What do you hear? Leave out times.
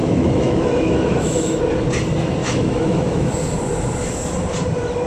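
SMRT metro train running past on a curved elevated track: a steady rumble with a steady hum, and short high wheel squeals from the curve now and then.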